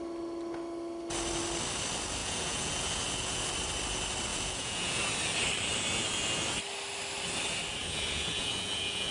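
Angle grinder with a 4-inch cutoff wheel cutting through the shaft of a Warp 11 electric motor, the shaft being spun by a 12-volt battery so that the cut comes out true. A steady hum at the start gives way about a second in to the steady grinding, which changes abruptly about six and a half seconds in.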